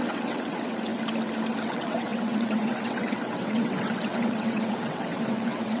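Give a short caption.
Small river running over a shallow riffle and around a snag and stones, the water babbling and splashing steadily. A low hum sits underneath.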